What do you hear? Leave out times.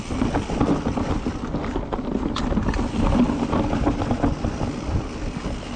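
E-mountain bike descending a dirt trail.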